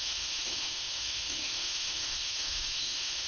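Tomatoes and onions sizzling in hot mustard oil in a wok, stirred with a metal spatula that taps and scrapes the pan a few times, the sharpest tap near the end.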